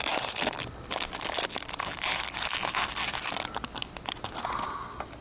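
Small metallic foil wrapper crinkling and tearing as fingers peel it open, in dense irregular crackles that thin out near the end.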